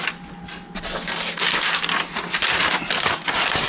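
Hands rummaging through paper packing in a cardboard box: irregular rustling and crinkling crackles that start about a second in and keep up quickly.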